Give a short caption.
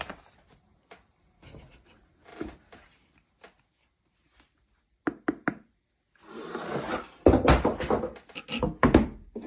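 Packaging handling sounds: a cardboard box lid sliding off and a rugged tablet's hard rubber-and-plastic case lifted out, with scattered rustles and knocks.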